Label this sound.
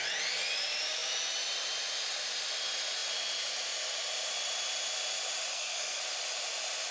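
miter saw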